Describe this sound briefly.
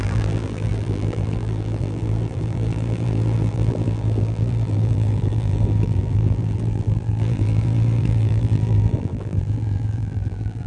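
Motorcycle engine running steadily while riding, with wind rushing over the microphone.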